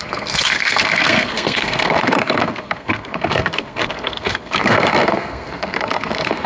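Irregular clicks, knocks and rustling from someone moving about and handling things inside a car. There is no steady motor sound, so the blower is not yet running.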